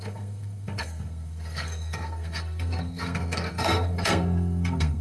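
Fisher & Paykel dryer drum bearing bolt being turned out with a 5 mm Allen wrench: light metallic clicking and scraping, with two sharper clicks around three and a half seconds in, over a low steady hum.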